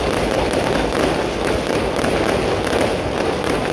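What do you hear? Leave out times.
Fireworks display: a dense, continuous barrage of bangs and crackling from aerial shells going off in rapid succession.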